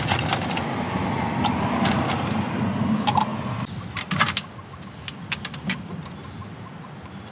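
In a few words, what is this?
water bottle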